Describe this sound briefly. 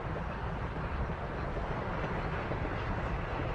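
Museum train running past: a small steam locomotive and a diesel locomotive with a rake of old passenger coaches, a steady rumble of engines and wheels on the track.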